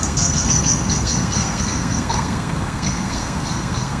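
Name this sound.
bird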